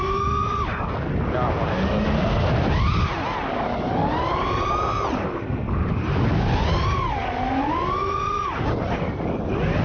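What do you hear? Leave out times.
FPV freestyle quadcopter's brushless motors and propellers whining, the pitch swooping up and down over and over as the throttle is worked, with a low rumble of wind underneath.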